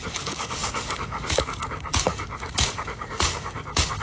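Dog panting close by. From about one and a half seconds in come five sharp, evenly spaced cracks a little over half a second apart, as a woody vine is being cut.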